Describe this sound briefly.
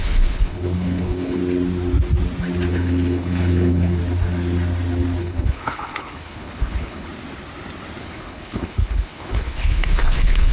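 A small campfire being built from a char-cloth tinder bundle: kindling crackling and snapping as it catches, with sticks being handled.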